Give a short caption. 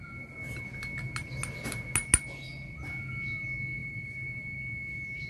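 Light clinks and taps of glass kitchen bowls.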